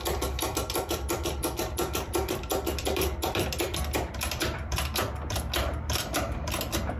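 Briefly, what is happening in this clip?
Hand-operated steel-frame bench press being worked down onto a coin ring folding die.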